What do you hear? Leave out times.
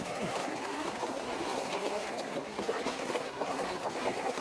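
River current rushing steadily through a shallow riffle, with the water churning around a wading angler.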